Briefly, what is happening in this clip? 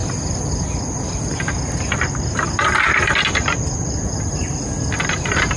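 Insects chirring steadily at a high pitch.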